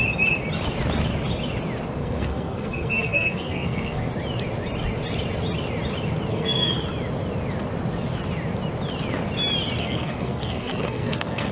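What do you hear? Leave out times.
Small backyard birds chirping and calling in short repeated notes and down-slurred chips over a steady outdoor background hum.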